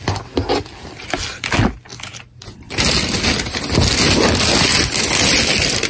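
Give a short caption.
Thin plastic mailer bags rustling and crinkling as items are handled and unpacked.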